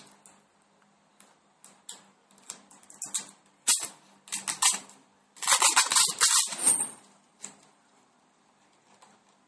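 Hands handling a plastic smartphone and its protective film: a run of small plastic clicks and crackles, growing denser and loudest from about five and a half to six and a half seconds in, then a single click near the end.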